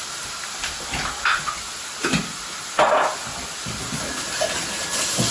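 Minced garlic sizzling in melted butter in a frying pan, with several short knocks of utensils against the pan, the loudest about two and a half seconds in.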